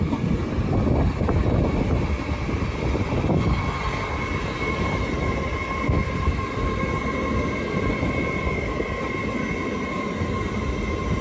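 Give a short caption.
Two coupled Hull Trains Class 802 multiple units pulling into a station: a low rumble of wheels on track.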